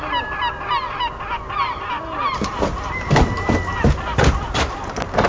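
A flock of waterbirds calling on the sea, many short honking calls rising and falling in pitch. About two seconds in this gives way to a few heavy footsteps on a wooden walkway.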